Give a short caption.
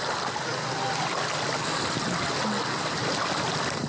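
Kayak paddle blades splashing and sloshing on the water in low bracing strokes, with light lapping of water around the hull.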